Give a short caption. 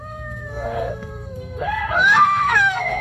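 A rooster crowing.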